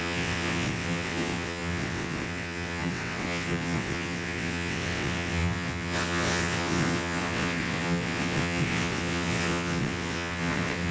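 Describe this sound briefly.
Small sea waves washing and splashing against shoreline rocks, a steady rush with wind rumbling on the microphone in uneven gusts.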